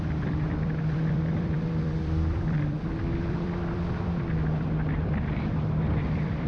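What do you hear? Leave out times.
Jet ski engine running hard at speed.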